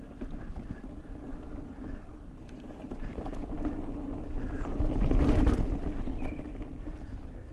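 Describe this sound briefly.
Mountain bike being ridden along a dirt trail, with its tyres rolling and the bike clicking and rattling over the bumps.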